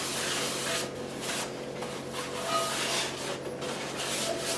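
Folded paper towel rubbing and wiping the inside of a Lodge cast iron skillet, clearing out leftover salt grains. The scrubbing is uneven, with short pauses between strokes.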